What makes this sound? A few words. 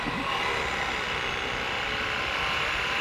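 power tool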